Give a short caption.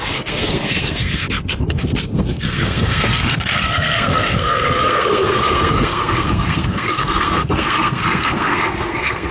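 Hand ice auger being cranked through thick lake ice, its blades scraping and grinding steadily.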